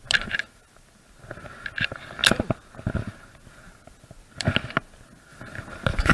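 Close handling noise as fly line is stripped in by hand: four clusters of rustling and scraping about every two seconds, each ending in a sharp knock.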